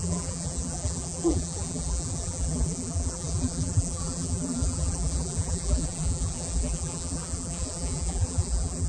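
Steady, high-pitched drone of insects over a low outdoor rumble, with one brief sound about one and a half seconds in.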